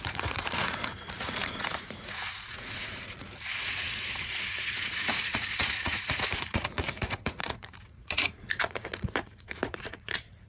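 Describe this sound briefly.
Small plastic bags of diamond-painting drills being handled.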